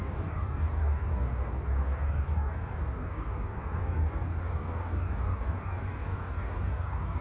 897e AB quiet train passing 16 15 22-02-27 MixPre-515
This is a stereo recording of a quiet modern train passing.
The recording position was below the tracks, as the tracks were on the embankment.
897e AB KRAKÓW quiet train passing 16_15 22-02-27 MixPre-515
modern-train, tracks, railroad, train, quiet-train